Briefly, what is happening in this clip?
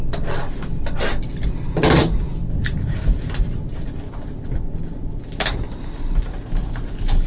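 2014 Panini Contenders football hobby boxes being opened by hand and their packs pulled out and stacked: cardboard and foil packs rustling and scraping.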